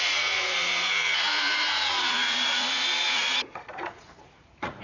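Angle grinder with a flap disc grinding into the steel of a car's strut tower beside the strut top mount: a loud, steady whine over a grinding hiss, its pitch sagging slightly under load, that cuts off suddenly a little over three and a half seconds in. A few faint knocks follow.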